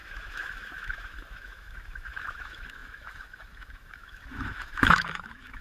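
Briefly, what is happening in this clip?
Small sea waves sloshing and slapping against a camera held at the water's surface, with a few sharp splashes as waves hit it.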